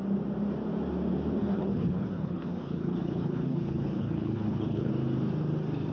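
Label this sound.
vehicle engine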